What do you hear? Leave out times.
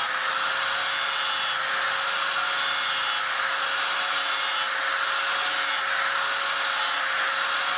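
An aerosol spray-paint can hissing in a series of short bursts.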